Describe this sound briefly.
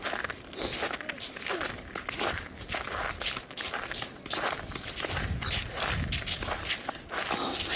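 Footsteps of a person walking along a snowy, slushy path, a steady run of steps.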